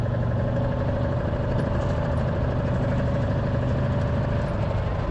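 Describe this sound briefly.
A small Citroën car's engine running steadily as it drives along, with road noise.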